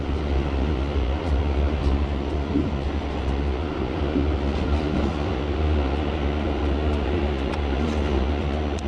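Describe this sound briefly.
New York City subway car running at speed, heard from inside the car: a loud, steady rumble of wheels on rail with a few sharp clicks here and there.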